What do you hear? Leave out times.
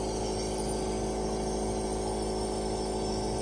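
Compressor nebulizer running with a steady mechanical hum.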